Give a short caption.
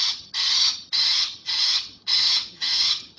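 Long-tailed shrike (cendet) calling. It gives a fast run of sharp, high notes.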